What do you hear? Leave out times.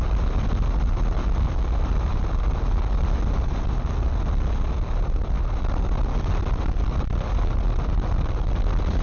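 Loud, steady rush of wind and road noise from a vehicle driving at speed, with heavy low rumble on the microphone.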